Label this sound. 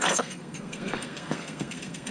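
wind noise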